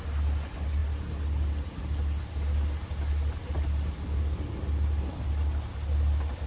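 Fishing boat's engine running with a steady low throb at about two beats a second, over a hiss of water spray on the sea.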